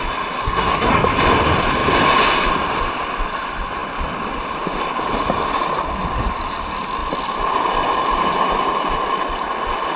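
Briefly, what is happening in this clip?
Penn Fierce 6000 spinning reel being wound with a mechanical whirr while a hooked barramundi pulls on the line, over wind and moving water.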